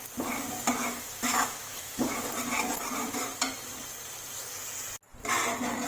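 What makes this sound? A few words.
spatula stirring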